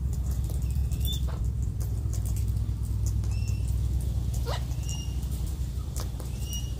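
Parrots feeding on the ground: scattered soft ticks and clicks of beaks pecking in the grass, with a few short whistled bird notes and one call sliding steeply down about four and a half seconds in, over a steady low rumble.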